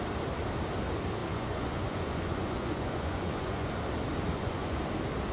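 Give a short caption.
Steady rush of a fast, white-water mountain river running over rocks.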